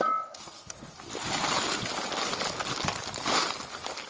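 Plastic tarp and woven polypropylene sheeting rustling and crinkling as they are pulled off a stored machine. There is a sharp click just after the start, then steady rustling with a few light knocks.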